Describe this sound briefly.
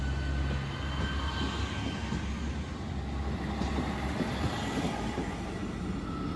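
A passenger train running through a level crossing.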